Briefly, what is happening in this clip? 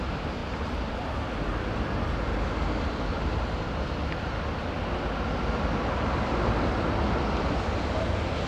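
LNER Peppercorn A1 steam locomotive 60163 Tornado drawing its train slowly into the station: a steady rumble that grows a little louder as it comes closer.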